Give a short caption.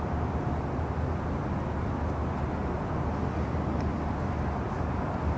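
Airbus A380 jet engines, a steady deep rumble with no rise or fall.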